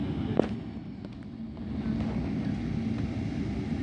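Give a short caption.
Airliner cabin noise while taxiing.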